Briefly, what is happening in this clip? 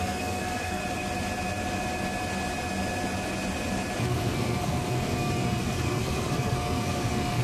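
MH-60R Seahawk helicopter turbine engines running: a steady, loud whooshing noise carrying several high whining tones, whose pitches shift a few times.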